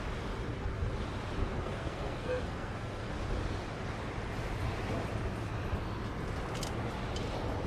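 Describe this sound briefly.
Ocean surf washing steadily on a beach, with wind rumbling on the microphone.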